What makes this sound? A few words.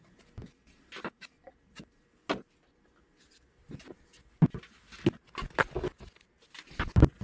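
clamps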